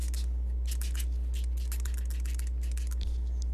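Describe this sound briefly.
A hand-pump spray bottle squirting water over a marker swatch sheet, several short sprays in quick groups, over a steady low hum.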